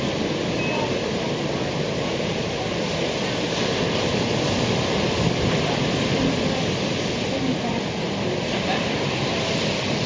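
Ocean surf breaking and washing on a sandy beach: a steady rush of noise with wind on the microphone.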